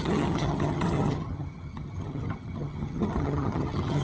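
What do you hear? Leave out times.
Mack MRU rear-load garbage truck with a Heil Formula 5000 body at work: a run of knocks and bangs as wheeled carts are tipped into the hopper.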